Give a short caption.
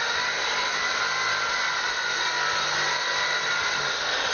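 Electric hand planer running steadily as it is pushed along a long wooden plank, its whine dipping in pitch and recovering several times as the blade bites under load.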